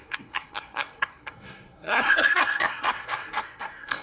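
A man laughing hard in a rapid run of short bursts, about five a second, rising to a louder, high-pitched stretch of laughter a little after the middle.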